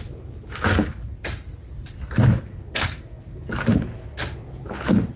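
Long-handled hoe chopping into garden soil: a run of separate strikes, some dull thuds and some sharper clicks, about one or two a second, the loudest about two seconds in.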